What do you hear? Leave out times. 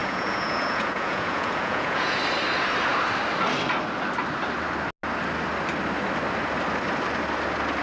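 Two British Rail Class 37 diesel locomotives with English Electric V12 engines idling, a loud, steady engine noise.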